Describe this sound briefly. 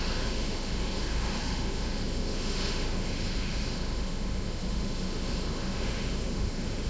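Steady airport-ramp noise heard from inside a vehicle cab: a constant deep rumble with an even hiss above it, holding level throughout, with no distinct events.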